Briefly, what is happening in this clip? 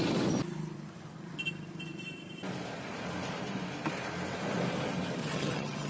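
Truck engine running with road noise, heard from inside the cab.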